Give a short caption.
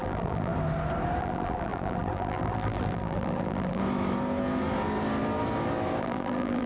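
Honda K20A 2.0-litre inline-four of an Accord Euro R (CL7) heard from inside the cabin at race pace: the engine note climbs steadily under full throttle, drops sharply at each upshift, and slides down under braking into corners before climbing again.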